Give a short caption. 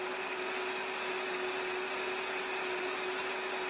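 Vitamix blender blending soaked almonds and water into almond milk. After a short click.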